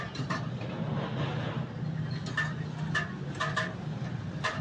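Steel ladle and steel plates clinking against a large stainless-steel cooking pot as chickpea curry is served: several sharp, ringing metallic clinks, bunched about a second apart near the middle and end, over a steady street hum.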